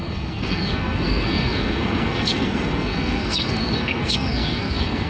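Eurasian tree sparrows chirping, a series of short high chirps over a steady low background rumble, with one sharp click near the end.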